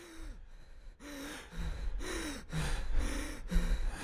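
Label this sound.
breathing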